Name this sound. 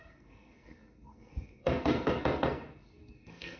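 wooden spoon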